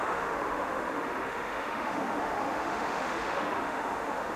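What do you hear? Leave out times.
Road traffic.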